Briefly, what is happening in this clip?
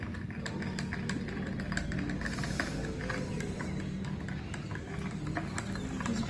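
Scattered light clicks and clinks of cutlery on plates over a steady low background hum of a café.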